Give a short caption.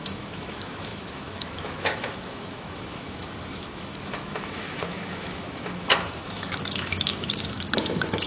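Steamer pot on the stove, its water boiling under the steaming tray.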